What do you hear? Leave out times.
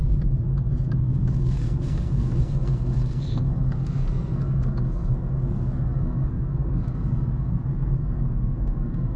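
Cabin sound of a 2022 Kia Cerato being driven: a steady low rumble of engine and tyres on the road.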